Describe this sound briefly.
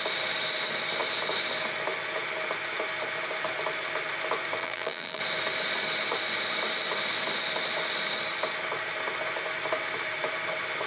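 Metal lathe running and turning a mild steel bar, a steady machine whine with a fine rattle of the gearing.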